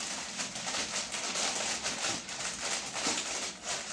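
Foil packet of Lay's potato chips crinkling and rustling as it is handled, an irregular crackle with many small clicks.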